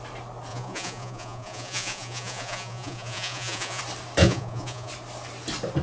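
A pocket tissue packet's plastic wrapper crinkling and rustling in short bursts as a cat claws and bites it on a wooden floor. About four seconds in comes a loud thump, followed by a couple of lighter knocks, over a steady low hum.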